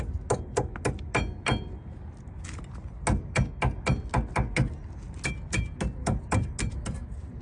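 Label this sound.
brake pad clip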